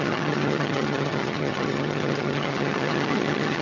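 Steady noise of a car driving on a rain-soaked road, heard from inside the cabin: tyres hissing on wet pavement and rain on the car, over a low engine hum.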